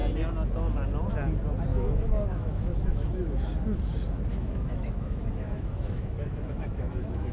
Soundscapes > Indoors
People chatting. You can hear voices of them like in a crowd Sound recorded while visiting Biennale Exhibition in Venice in 2025 Audio Recorder: Zoom H1essential